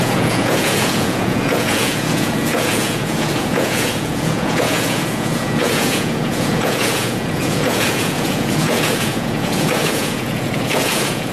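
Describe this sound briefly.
Automatic wire straightening-and-cutting machine running with a steady mechanical noise.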